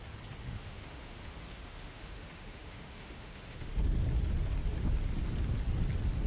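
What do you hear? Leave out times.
Steady rainfall hiss.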